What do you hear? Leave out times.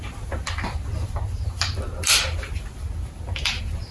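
Plastic hardware bags rustling and crinkling as small parts are handled on a workbench, with a few sharp clicks of parts being set down.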